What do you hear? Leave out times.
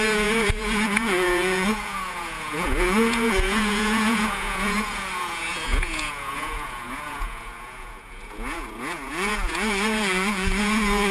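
Suzuki RM85 85cc two-stroke motocross engine racing on a dirt track, revving up through the gears and falling off as the throttle is shut for corners, several times over. Heard from a helmet camera, with wind noise on the microphone.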